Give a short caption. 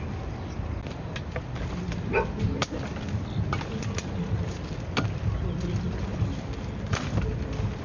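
Scattered short bird and animal calls among many sharp clicks and knocks, over a low steady hum.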